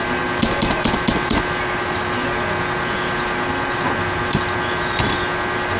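Computer keyboard keystrokes: a quick run of about six keys struck about a second in, then a few single keystrokes further on, over a faint steady hum.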